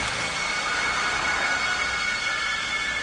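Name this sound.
train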